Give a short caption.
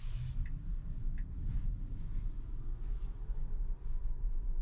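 Road and tyre rumble inside the cabin of a Tesla Model Y Performance electric SUV on the move.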